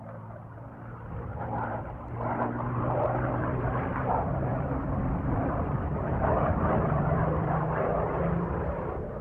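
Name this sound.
propeller aircraft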